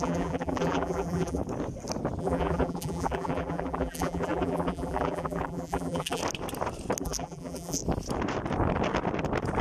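Loud wind buffeting the microphone, with scattered knocks and clatter throughout.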